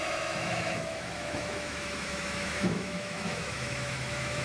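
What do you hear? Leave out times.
Nine-spindle automatic drilling and tapping machine running: a steady motor whine over a constant hiss.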